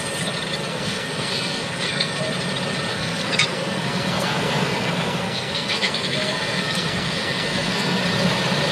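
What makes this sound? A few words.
CNC lathe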